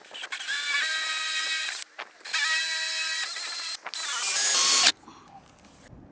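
Cordless drill boring through a fibreglass boat deck, run in three bursts of motor whine, the last one shorter, before it stops about four and a half seconds in.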